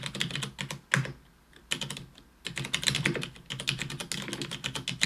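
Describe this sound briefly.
Mechanical keyboard with stock Cherry MX Brown tactile switches in an aluminium plate, with GMK keycaps and lubed stabilizers, being typed on.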